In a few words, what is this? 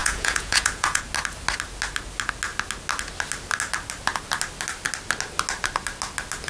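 fingernail tapping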